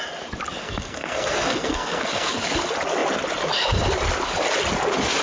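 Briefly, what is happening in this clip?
Shallow river water sloshing and splashing around a wading angler's legs, over the rush of the current.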